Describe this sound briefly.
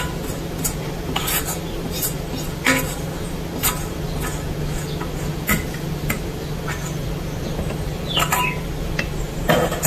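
Scattered light clinks and taps of a stainless steel bowl and a small glass jar being handled while melted candle wax is poured, about a dozen sharp ticks with a brief ring on some, over a faint steady hum.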